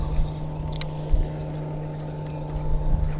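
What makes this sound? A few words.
boat motor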